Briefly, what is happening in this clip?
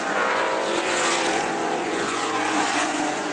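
Several sportsman stock car engines racing on an oval track. Their notes overlap and rise and fall in pitch again and again as the cars come past.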